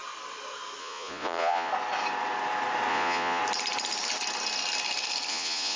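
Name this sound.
wood lathe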